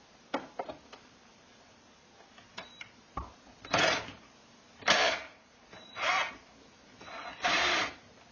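Phillips screwdriver working a screw in a steel amplifier chassis. A few small clicks and a knock come first, then four short scraping strokes about a second apart.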